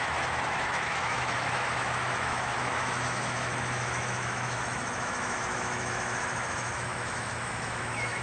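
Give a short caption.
Summer yard ambience: insects chirping and trilling high and steady, over a low steady hum.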